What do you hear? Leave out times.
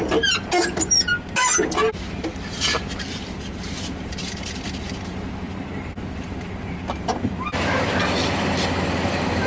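Clicks and knocks of someone moving about in a pickup cab.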